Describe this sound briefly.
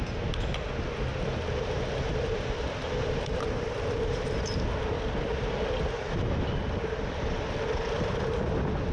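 Wind noise buffeting a bicycle-mounted GoPro's microphone while riding in city traffic.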